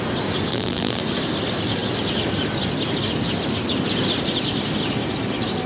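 Outdoor ambience: a steady background noise with a dense, continuous chatter of short high bird chirps.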